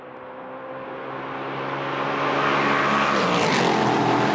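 Ligier JS P320 LMP3 prototype's Nissan VK56 5.6-litre V8 approaching at a steady pitch and growing louder, then passing close by with a sharp drop in pitch about three and a half seconds in.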